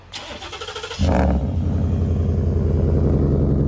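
Ford F-150's 5.0 Coyote V8 cold start: the starter cranks for about a second, then the engine catches with a sudden loud burst and settles into a loud, steady idle through the exhaust.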